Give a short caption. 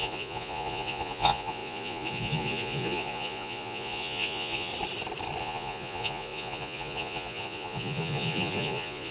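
Underwater sound of scuba breathing.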